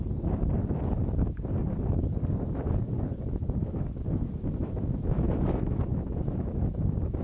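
Wind buffeting the camera microphone outdoors, an uneven low rumble with gusty rises and small knocks.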